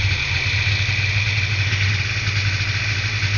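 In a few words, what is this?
snowmobile engine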